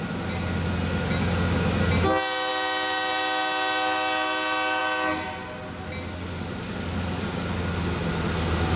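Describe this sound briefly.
Locomotive's Nathan K3LA five-chime air horn sounding four blasts for a grade crossing, the last one held longest. Beneath it the EMD GP38-2 diesels rumble steadily and grow louder as the train approaches.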